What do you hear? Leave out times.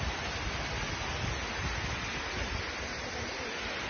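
Water pouring over a curved reservoir spillway and churning in the pool below: a steady, even rushing noise.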